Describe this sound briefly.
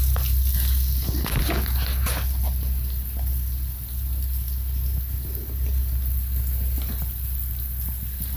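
Masses of emerging periodical cicada nymphs crawling over dry leaf litter, a soft crackling patter that sounds like rain, over a low steady rumble.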